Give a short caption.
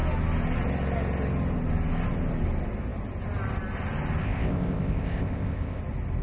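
A vehicle's engine running with a steady low rumble, with people's voices murmuring over it.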